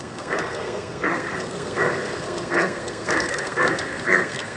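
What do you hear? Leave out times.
Garden-railway model steam train running with a rhythmic chuffing beat that quickens and grows louder as the headlit locomotive approaches.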